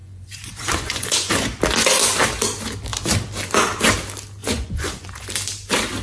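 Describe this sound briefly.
Thick slime mixed with clay being squeezed, folded and pressed by hand, making sticky crackling, popping and squishing sounds.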